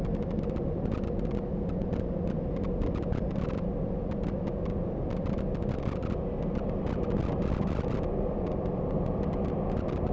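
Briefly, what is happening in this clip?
Bus cruising at motorway speed, heard from inside the cabin: a steady low engine drone and tyre-on-road rumble, with many small clicks and rattles throughout.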